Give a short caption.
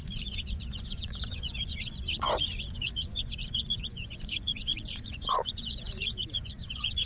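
A flock of 20-day-old country chicken chicks peeping non-stop in a high, rapid chatter while feeding.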